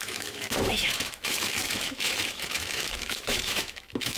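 Thin plastic bag crinkling and rustling in irregular bursts as it is pulled off a plastic pet water fountain, with a louder crackle about half a second in.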